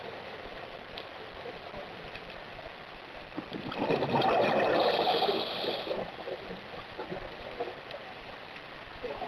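Exhaled bubbles from a scuba regulator gurgling for about two seconds, starting about three and a half seconds in, over a steady underwater hiss.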